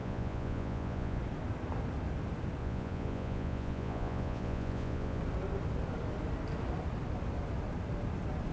Ascolto il tuo cuore, città. I listen to your heart, city. Several chapters **SCROLL DOWN FOR ALL RECORDINGS** - Three ambiances in the time of COVID19 Soundscape
"Three ambiances in the time of COVID19" Soundscape
Chapter XXVIII of Ascolto il tuo cuore, città. I listen to your heart, city
Monday March 30 2020. Fixed position on an internal terrace at San Salvario district Turin, twenty days after emergency disposition due to the epidemic of COVID19.
Three recording realized at 2:00 p.m., 5:00 p.m. and 8:00 p.m. each one of 4’33”, in the frame of the project Ambiance Confinement, CRESSON-Grenoble research activity.
The three audio samplings are assembled here in a single audio file in chronological sequence, separated by 5'' of silence. Total duration: 13’50”